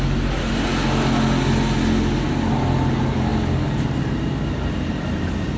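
A motor engine running with a steady low hum that eases off a little in the second half.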